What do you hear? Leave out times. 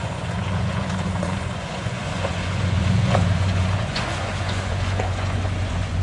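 Pickup truck towing a trailer, driving slowly along a dirt road.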